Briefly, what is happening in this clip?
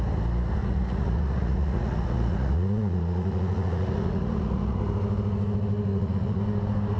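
A steady rush of freeway traffic and wind.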